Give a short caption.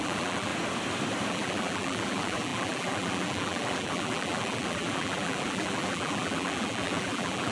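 Creek water rushing steadily over rocky rapids and a small cascade.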